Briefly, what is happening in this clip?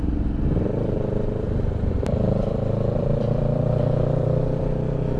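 Kawasaki Ninja 650's parallel-twin engine running under way.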